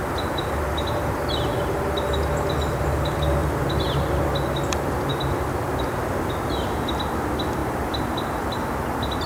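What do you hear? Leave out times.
Outdoor rural ambience.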